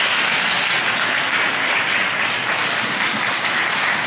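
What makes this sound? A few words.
applause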